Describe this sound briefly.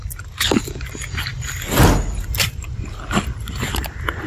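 Macaque biting and chewing ripe mango close up.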